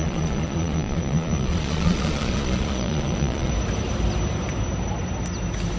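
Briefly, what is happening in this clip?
Leased GMTX diesel-electric locomotives running as they pull away down the track, their engines' steady low drone slowly fading.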